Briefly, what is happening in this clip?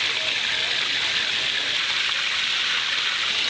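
Beef pancakes deep-frying in a large pot of hot oil: a loud, steady sizzle, with faint voices underneath.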